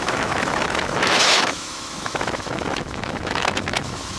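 Wind buffeting the microphone of a camera held on a moving motorbike, with a strong gust about one and a half seconds in, over the motorbike's engine running underneath.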